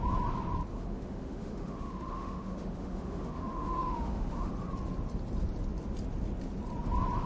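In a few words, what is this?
bird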